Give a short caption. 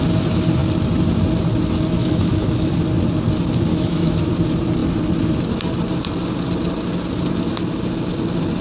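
Steady in-cabin noise of a car cruising at about 100 km/h on a wet road: engine hum with tyre hiss, and a few sharp ticks.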